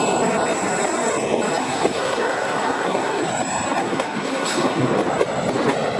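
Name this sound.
diesel locomotive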